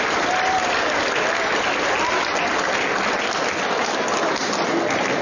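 Audience applauding with steady clapping.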